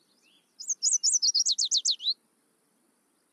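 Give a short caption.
Common yellowthroat (yellowthroat warbler) singing.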